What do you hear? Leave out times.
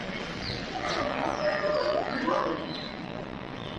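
Several birds chirping and calling, short whistled notes sliding up and down in pitch.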